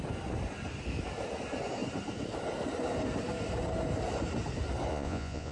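Kintetsu 8A series electric train passing on the far track: steady wheel rumble with rapid knocks of wheels over the rails, louder around the middle and fading away near the end.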